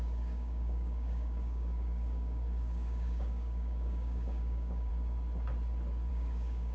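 A steady low rumble that does not change, with a faint, thin steady tone above it.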